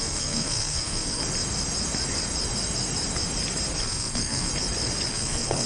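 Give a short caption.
Night insects calling steadily in a chorus of several high pitches.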